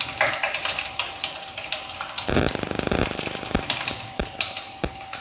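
Hot frying oil faintly crackling and sizzling around a fried chicken drumstick. About two and a half seconds in comes one loud knock, then a handful of short, sharp clicks at uneven spacing.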